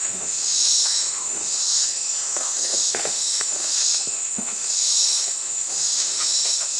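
Insect chorus: a high, shrill buzzing that swells and fades about once a second.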